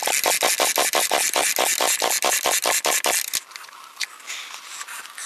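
Oregon petrol chainsaw pulled over on its recoil starter with the spark plug out, the engine turning over freely in an even run of sharp chuffs, about six a second, for some three seconds, then a few faint clicks. This clears petrol from a cylinder that the owner suspects is flooded.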